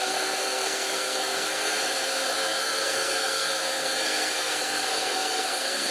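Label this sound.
chop saw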